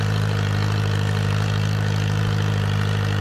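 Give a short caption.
Small vintage farm tractor's engine running at a steady speed as it drives along, heard from the driver's seat close behind the exhaust stack.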